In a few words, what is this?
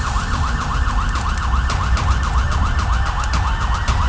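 siren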